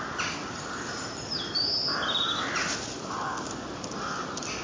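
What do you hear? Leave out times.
Woodland birds calling.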